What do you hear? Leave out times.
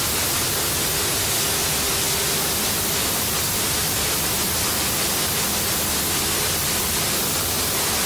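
Three-head CNC door-making router running: a loud, steady rushing noise.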